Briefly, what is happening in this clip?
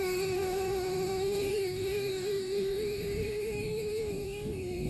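Small engine of a radio-controlled monster truck running at high revs as a high, buzzing whine, wavering as the throttle is worked.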